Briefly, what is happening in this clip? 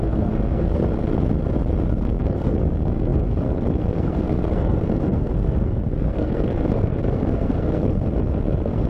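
Motorcycle cruising at steady highway speed: wind rushing and buffeting over the microphone, with a steady engine drone underneath.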